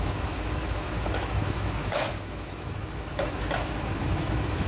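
A few scattered light metal clicks and knocks as parts are handled on an open Hero Splendor Pro motorcycle engine crankcase with its gear shafts in place, the loudest about two seconds in, over a low background hum.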